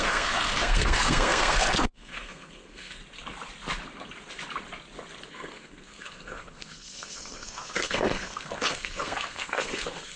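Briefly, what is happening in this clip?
A forest stream trickling, with scattered knocks and rustles.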